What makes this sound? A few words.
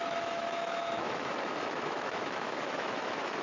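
engine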